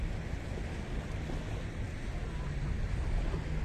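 Steady sea noise from choppy water washing along a rocky shore, mixed with wind rumbling on the microphone; no distinct events.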